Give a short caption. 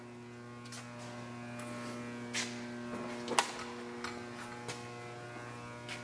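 A low steady electrical hum with a few faint clicks.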